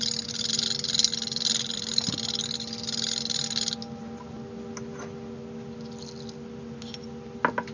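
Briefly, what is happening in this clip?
A metal whisk beating egg yolks in a ceramic bowl.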